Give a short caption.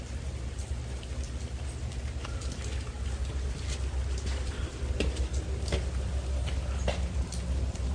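Meltwater and rain dripping off the porch roof line, scattered drip taps over a steady low rumble of rain.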